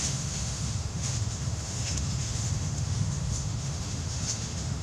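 Outdoor background noise: a steady low rumble with faint, irregular high clicks and chirps over it.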